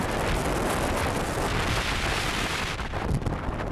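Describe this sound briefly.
Intamin wooden roller coaster train running at speed, its wheels rumbling and clattering over the wooden track, with heavy wind rushing over the microphone.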